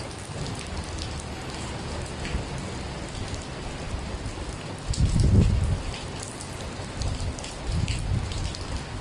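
Heavy rain falling into standing water on a paved surface, a steady hiss of splashing drops with many small ticks. A low rumble swells about halfway through and comes back in shorter bursts near the end.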